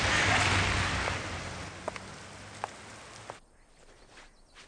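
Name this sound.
crow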